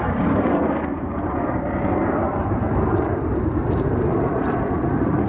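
SNECMA Atar 9C turbojet of a Mirage Finger (Dagger) fighter running steadily, a continuous deep rushing noise.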